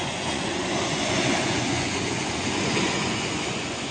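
Muddy flash flood (debris flow) surging down a mountain ravine: a steady, deep rushing churn of water and sediment.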